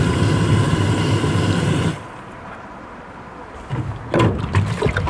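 Water running from an outdoor spigot into a plastic five-gallon water jug hung on its nozzle, starting suddenly and cut off about one and a half seconds in. After that come a few knocks of the plastic jug being handled, the loudest near the end.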